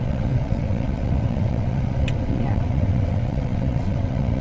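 Car engine idling, a steady low rumble heard from inside the cabin, with one faint click about two seconds in.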